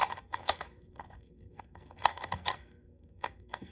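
Plastic 2x2 puzzle cube being turned by hand: quick, irregular clicks and clacks of the layers snapping round, coming in small clusters.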